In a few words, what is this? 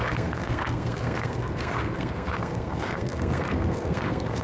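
footsteps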